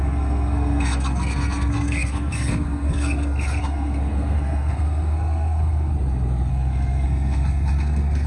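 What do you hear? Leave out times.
Komatsu bulldozer's diesel engine working under load.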